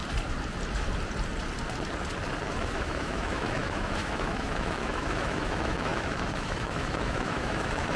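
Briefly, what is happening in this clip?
Heavy rain falling, a steady, even hiss with no let-up.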